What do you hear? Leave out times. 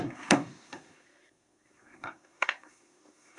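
Metallic clicks and clacks of a Baikal IZh-18 single-barrel break-action shotgun being worked by hand: the breech opened and closed, and the lever and trigger clicking as the striker is decocked. The clicks come singly or in short clusters.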